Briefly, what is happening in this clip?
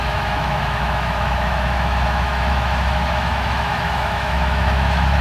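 Tractor engine running steadily as it tows a loaded silage trailer across the field, drawing nearer and growing gradually louder.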